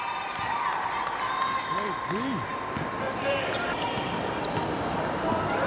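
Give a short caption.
Basketball being dribbled and bounced on a hardwood gym floor during play, with players' voices calling out across an echoing hall.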